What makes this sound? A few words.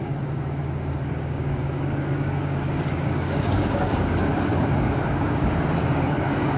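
excavator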